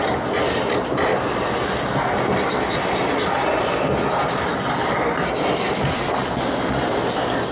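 Pencils scratching on sheets of white paper laid on a table as two people draw outlines, faint and uneven, with small taps and rubs of hands and paper.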